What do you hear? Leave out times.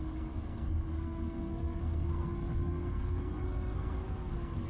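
Inside the cabin of a moving city bus: low engine and road rumble with a steady whining tone that dips and steps down in pitch a few times as the bus changes speed.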